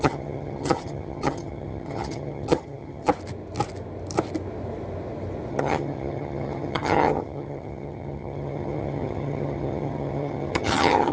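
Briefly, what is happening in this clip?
Kitchen knife chopping green vegetables on a wooden cutting board.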